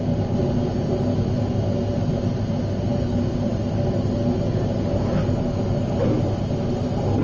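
Gas stove burner running steadily under a wide cooking pan: an even low rumble, with a single knock near the end.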